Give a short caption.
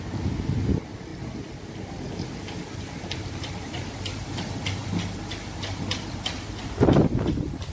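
City street ambience: a steady low rumble of traffic with wind on the microphone.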